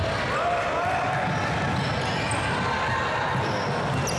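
Basketball game sounds in a gym: a ball bouncing on the court amid short squeaks and background voices echoing in a large hall.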